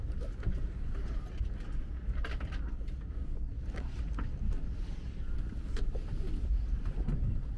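Steady low hum inside a parked Airbus A320's cabin, with scattered clicks and knocks of passengers handling bags and seats as they move down the aisle.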